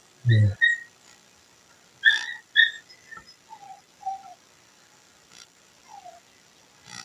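A few short, high-pitched whistled chirps, the loudest two close together about two to two and a half seconds in, with fainter, lower falling chirps later. A brief low voice sound about half a second in.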